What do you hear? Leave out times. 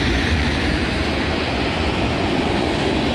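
Freight cars (covered hoppers and tank cars) rolling past close by.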